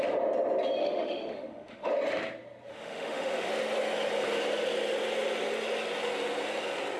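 Remote-control Sherman tank model driving across a wooden floor, its electric drive motors and gearboxes whining and its tracks rubbing and rattling on the boards. The sound drops briefly about two seconds in, then runs on more steadily as the tank keeps moving and turning.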